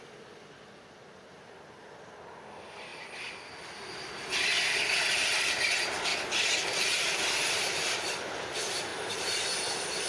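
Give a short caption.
Train of vintage passenger coaches rolling past close by, wheels clattering over rail joints.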